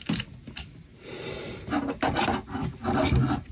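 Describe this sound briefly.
Babacom folding aluminium laptop stand being adjusted by hand: a series of sharp metal clicks and knocks as the hinged support arm and legs are moved between the height notches, with a few short scrapes of metal rubbing.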